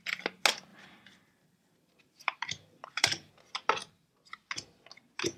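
Tarot cards being dealt one by one from the deck onto a hard table top: irregular light clicks and slaps as cards are drawn and laid down, with a pause of over a second partway through.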